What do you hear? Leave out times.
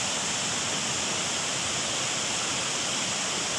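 Waterfall.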